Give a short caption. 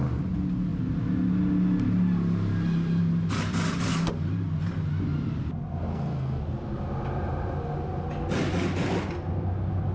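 Oreca LMP2 race car's engine running at a steady idle.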